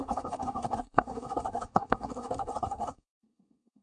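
Pen scratching across paper in quick strokes, with a few sharp taps of the pen, stopping about three seconds in.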